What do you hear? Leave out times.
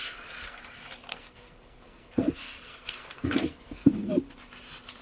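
Pages of a small, old paper booklet being turned by hand: paper rustling, with about seven short, low thuds at uneven intervals as the pages are handled.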